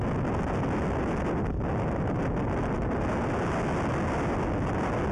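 Strong wind buffeting an action camera's microphone on a heeled sailing yacht: a loud, continuous rumble close to clipping, with the rush of waves along the hull underneath.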